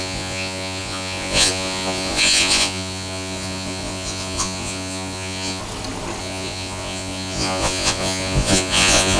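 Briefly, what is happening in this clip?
Samsung WF9700N3W front-loading washing machine on its wool cycle.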